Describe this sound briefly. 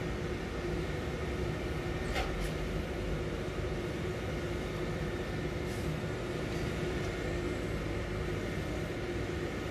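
Heavy machinery running steadily, a constant low rumble with a steady hum and a few brief faint high clicks or squeaks.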